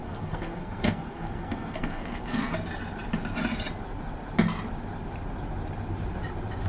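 Metal spatula scraping and clicking against a tawa (flat griddle) and a steel plate as a cooked besan chilla is lifted off and set down: a sharp click about a second in and another near five seconds, with short scrapes in between.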